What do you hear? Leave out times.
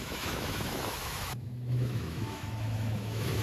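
Wind buffeting the microphone over the wash of small waves in shallow sea water.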